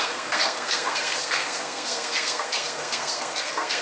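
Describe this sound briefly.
Food sizzling and frying in a wok on a commercial gas wok range, with the metal wok ladle repeatedly scraping and clanking against the pan.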